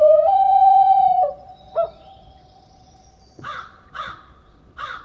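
Common loon wailing: a long call that rises, steps up to a higher held note about half a second in, and breaks off after about a second and a half, with a brief extra note at about two seconds. Three short harsh calls follow in the second half.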